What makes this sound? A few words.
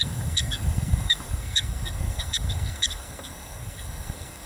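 prairie dog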